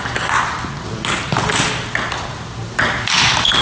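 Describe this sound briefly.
Table tennis rally.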